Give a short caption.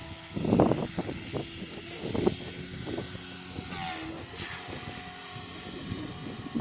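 Gaui X5 electric RC helicopter.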